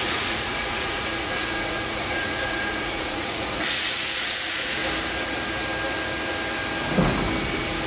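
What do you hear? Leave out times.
Fadal VMC4020HT vertical machining center powered up and standing idle: a steady hum with several steady whining tones.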